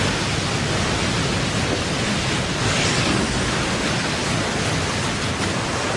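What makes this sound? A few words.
ocean waves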